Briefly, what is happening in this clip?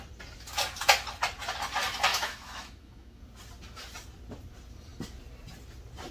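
Tools being rummaged through at a workbench across a small shop.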